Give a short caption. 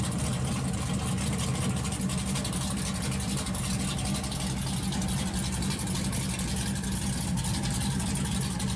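Classic muscle car engine idling steadily.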